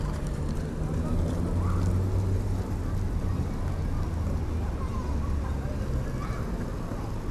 R. Canuto Abreu - Vila Reg. Feijó, São Paulo - SP, 03336-060, Brasil - Domingo no Ceret